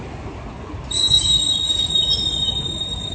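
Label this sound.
car horn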